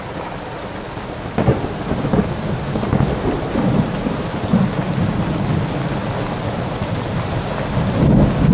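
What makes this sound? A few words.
thunderstorm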